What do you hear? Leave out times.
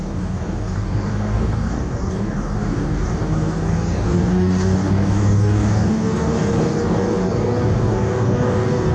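Truck diesel engine heard from inside the cab while driving, with steady road noise underneath.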